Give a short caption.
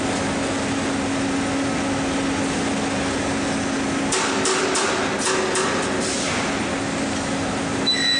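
Interwood LSC1300 timber bridge loader and its roller conveyors running.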